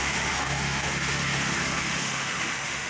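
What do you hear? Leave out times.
A motor running steadily.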